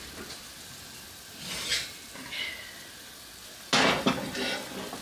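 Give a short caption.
Glass baking dish being pulled from a metal oven rack.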